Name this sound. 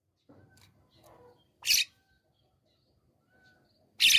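myna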